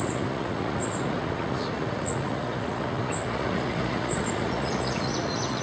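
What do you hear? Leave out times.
ALCO diesel locomotive running out of sight, a steady low drone.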